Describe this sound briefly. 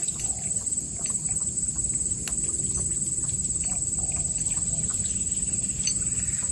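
Outdoor swamp ambience: a steady low rumble under a constant thin high whine, with faint scattered animal calls and light clicks.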